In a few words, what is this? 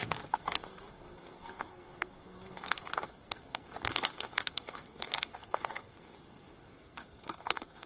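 food packaging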